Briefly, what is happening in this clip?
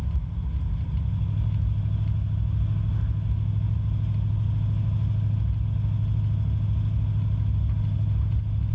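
Car driving at a steady speed: a loud, steady engine and road rumble with a deep low hum.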